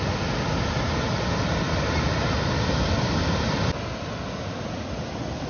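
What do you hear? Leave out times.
Fast-flowing water below a dam rushing steadily, a continuous even noise.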